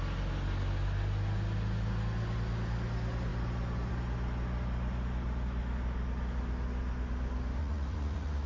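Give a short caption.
Diesel train engine running close by.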